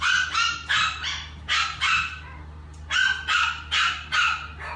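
Small dog, a Yorkshire terrier, barking in high-pitched yaps: about a dozen short barks in three quick runs with brief pauses between.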